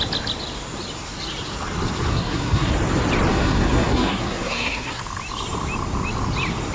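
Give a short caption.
Island nature ambience: birds chirping.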